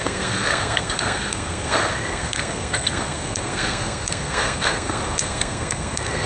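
Small wood fire in a metal box stove crackling, with irregular sharp pops and snaps, the loudest about five and a half seconds in.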